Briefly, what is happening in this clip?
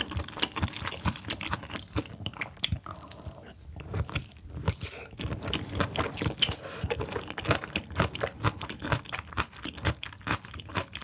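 Close-miked chewing of whole steamed squid.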